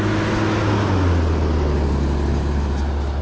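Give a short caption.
Fire truck driving past.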